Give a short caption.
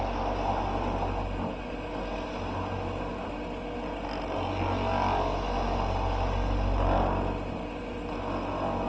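Wood lathe motor running with a steady hum while a gouge cuts the spinning wooden spindle. A shaving, ripping cutting noise swells with each of several passes as the cone-shaped end of a lemon reamer is shaped.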